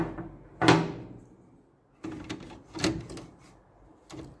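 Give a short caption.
Irregular plastic clicks, knocks and rattles from a Canon Pixma G3411 inkjet printer being handled by hand, as the black print head cartridge is fitted back into its carriage and the printer's parts are pressed and closed.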